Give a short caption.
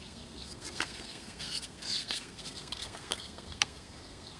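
Pages of a thin paper booklet being turned and handled with nitrile-gloved hands: faint, scattered paper rustles and light ticks.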